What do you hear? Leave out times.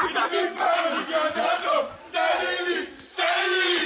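A group of men shouting and chanting together in excited celebration, their voices overlapping, with whooping calls that rise and fall in pitch.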